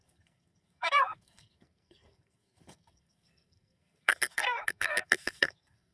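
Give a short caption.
Grey francolin calling: bursts of rapid, sharp chattering notes, some sliding downward in pitch, broken by pauses.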